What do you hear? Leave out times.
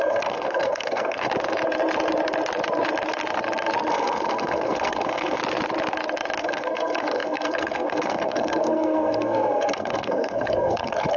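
Dualtron Eagle Pro electric scooter running along the road.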